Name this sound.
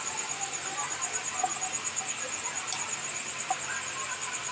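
engine cylinder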